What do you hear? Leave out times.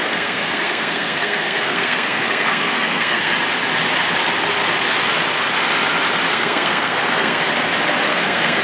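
Märklin HO scale model trains running on the layout.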